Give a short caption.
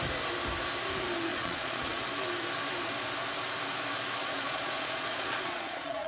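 Mini tabletop bandsaw running steadily, with a sawing, rubbing sound.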